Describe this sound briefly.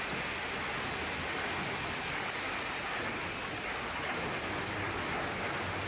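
Wrap-around case packer running: a steady, dense mechanical noise with faint clicks now and then.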